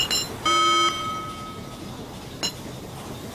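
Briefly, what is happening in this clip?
Hammer striking a steel manhole cover.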